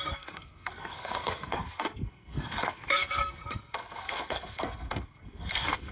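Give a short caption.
Ice hockey pucks shot one after another with a stick at a net's top-corner targets.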